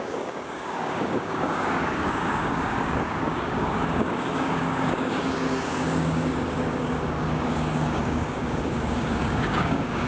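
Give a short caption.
XCMG XE215C excavator's diesel engine running steadily under working load as the arm swings and digs into the canal, with a few short knocks.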